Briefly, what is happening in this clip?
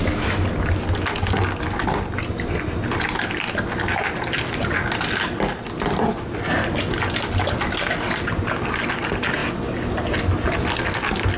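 A dog eating water-soaked kibble out of a plastic slow feeder bowl: wet slurping and lapping, broken by many quick clicks as it works the food out from between the bowl's ridges.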